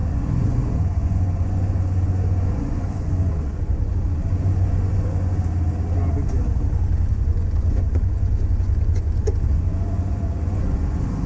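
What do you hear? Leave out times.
Can-Am Defender HD10 side-by-side's Rotax V-twin engine running steadily on a dirt trail ride.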